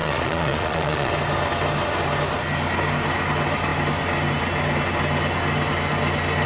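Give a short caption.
Milling machine spindle running steadily while a 1/8-inch four-flute high-speed steel end mill cuts a keyway into a metal shaft.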